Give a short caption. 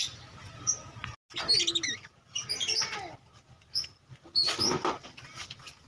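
A flock of budgerigars chirping and chattering, short high chirps and warbling calls in quick bursts from several birds.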